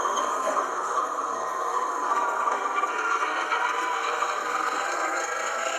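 O gauge model diesel shunter running slowly along the layout: a steady motor and wheel-on-rail sound with a light rattle, heard against the hum of a busy exhibition hall.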